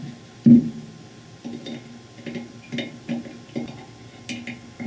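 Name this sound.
pliers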